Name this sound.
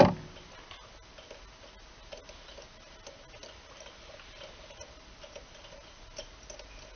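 spark plug wrench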